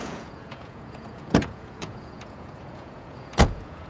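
A car's engine cuts off, then a car door shuts twice, about two seconds apart, the second shut the louder, with a lighter click in between.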